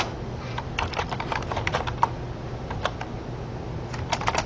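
Typing on a computer keyboard: runs of quick, irregular keystrokes, thinning out about halfway through, then a faster flurry near the end.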